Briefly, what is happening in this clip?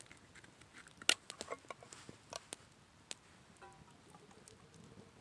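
Small wood campfire crackling.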